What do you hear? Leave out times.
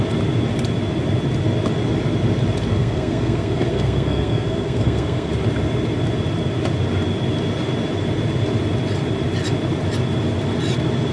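A steady low rumble of background noise with a faint, thin, high steady tone. A few light clicks come from a metal ladle stirring soup in a rice cooker's inner pot and touching the pot.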